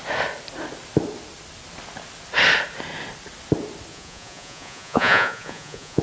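A woman's faint exhalations from effort during leg raises: two short breaths out, about two and a half seconds apart, with a few faint clicks in between.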